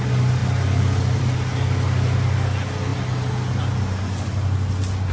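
A steady low rumble with nothing else prominent over it.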